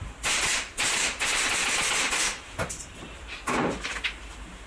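Pneumatic upholstery staple gun firing staples in quick succession into the wooden headboard frame for about two seconds, then one more short burst about a second later.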